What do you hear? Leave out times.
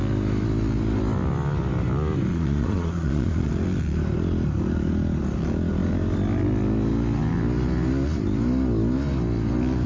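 2006 Honda CRF250R's four-stroke single-cylinder engine being ridden hard around a motocross track, its pitch rising and falling again and again with the throttle and gear changes.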